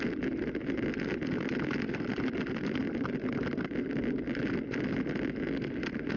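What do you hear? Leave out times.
A mountain bike ridden over rough ground: steady wind noise on the microphone over the rumble of the tyres, with constant small rattles and clicks.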